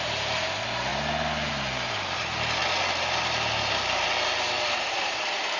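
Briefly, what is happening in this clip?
Off-road 4x4's engine running while it is being winched out.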